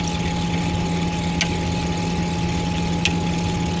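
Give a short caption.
Fishing reel being cranked.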